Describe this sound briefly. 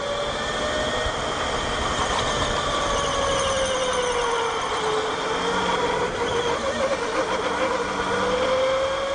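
Electric go-kart's motor whining as it laps, its pitch rising as the kart speeds up and dipping into the corners, over and over. A steady high-pitched tone runs underneath.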